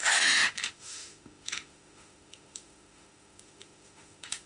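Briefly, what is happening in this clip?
Small plastic LEGO pieces being handled and fitted together.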